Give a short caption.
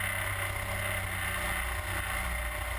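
31 hp Mud Buddy Hyperdrive surface-drive mud motor running steadily at cruising speed, pushing a flat-bottomed aluminium boat through the water.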